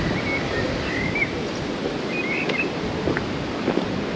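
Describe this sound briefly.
Small birds chirping in short bursts over a steady outdoor background hiss, with a few soft footsteps.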